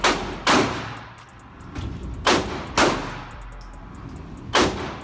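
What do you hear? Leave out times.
Gunshots echoing in an indoor shooting range.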